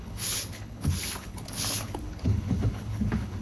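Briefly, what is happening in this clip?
Plastic refrigerator trays and drawers being scrubbed with a sponge and wiped by hand.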